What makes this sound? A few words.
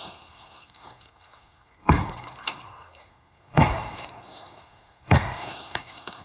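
axe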